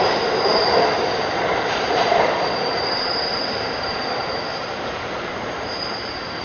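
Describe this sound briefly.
An electric train moving on a station track.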